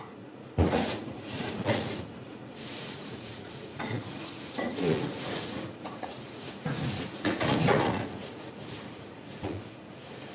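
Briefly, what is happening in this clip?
A wooden spatula scrapes and knocks against a small metal pot as hot soup is scooped out of it into a ceramic bowl.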